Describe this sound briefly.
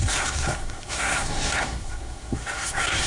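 Plastic Lego Technic car model being handled and turned over on a wooden table: rustling and rubbing with a few soft knocks.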